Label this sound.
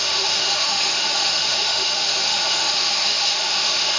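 steam locomotive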